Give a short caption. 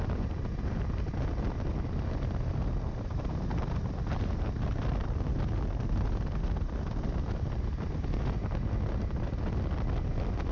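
Steady wind rush on the camera microphone of a KTM 390 Adventure motorcycle riding at speed, blended with the bike's engine and tyre noise as an unbroken low rumble.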